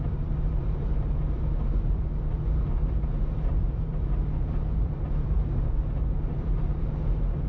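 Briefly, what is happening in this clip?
Car driving steadily, heard from inside the cabin: a constant low rumble of tyres and engine with a steady low hum.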